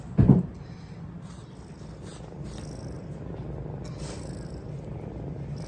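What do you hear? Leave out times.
A domestic cat purring close to the microphone: a steady low rumble throughout.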